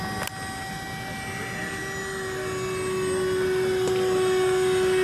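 Radio-controlled model jet flying by, its engine whine growing steadily louder as it approaches, with one strong tone sliding slightly down in pitch. A single sharp click about half a second in.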